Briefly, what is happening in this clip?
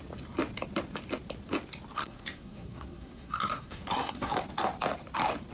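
Close-up crunching of chalk being bitten and chewed between the teeth: a dense run of sharp cracks and crackles, with several heavier spells of crunching.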